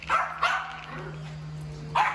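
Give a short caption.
Yorkshire terrier barking over and over in quick runs of sharp, high yaps: excited, anxious barking at being taken out for a walk. A steady low hum runs underneath.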